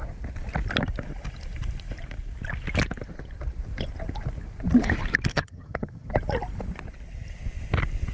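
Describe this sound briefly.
Muffled underwater noise from an action camera held just below the surface: a steady low rumble of moving water with scattered clicks and bubble pops.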